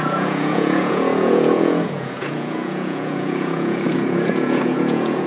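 A motor vehicle's engine running close by, loudest over the first two seconds and then easing off slightly.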